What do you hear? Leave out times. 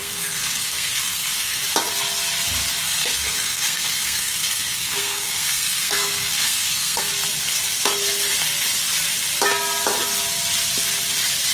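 Pork and ginger sizzling in a hot wok as they are stir-fried with a metal spatula. The spatula strikes the wok at irregular intervals, giving short ringing clanks over the steady sizzle.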